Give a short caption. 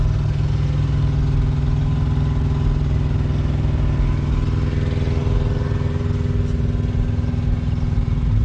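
An engine idling steadily, with voices in the background.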